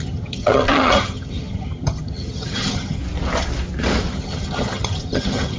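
Hand squishing and kneading wet pakora batter of gram flour and vegetables in a stainless steel bowl, in soft irregular swishes. A short, louder splash about half a second in as water from a plastic cup goes into the batter.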